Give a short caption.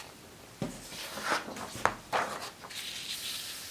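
Paper rustling as sheets are handled.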